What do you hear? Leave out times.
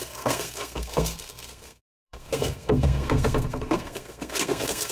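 Sealed, wrapped cardboard boxes of trading cards being handled on a table: scattered taps, knocks and rustles as the boxes are slid apart and lifted.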